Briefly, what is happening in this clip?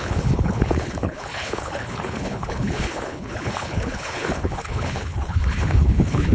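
Wind buffeting the microphone over water lapping and splashing against the Hobie Outback kayak's hull on choppy water.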